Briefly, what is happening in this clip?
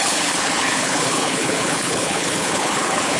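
Diesel-hauled passenger train approaching and passing, its engine and wheel noise growing steadily louder.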